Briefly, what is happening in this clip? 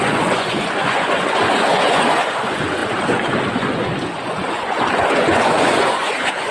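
Sea water washing over shallow reef rocks.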